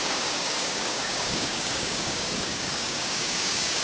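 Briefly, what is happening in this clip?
Water pouring through the openings of a river weir.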